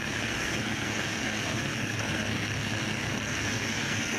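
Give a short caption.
Light single-engine propeller plane running at full power for takeoff from snow, with wind rushing over the wing-mounted camera.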